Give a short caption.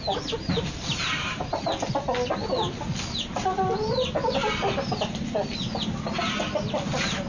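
Caged chickens clucking, with short high falling chirps repeating rapidly throughout.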